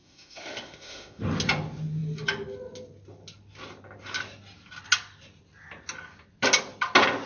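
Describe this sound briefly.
Scattered small clicks and rattles of wire connectors and metal parts being handled and pulled apart as the leads come off a gas geyser's lighter (ignition) kit.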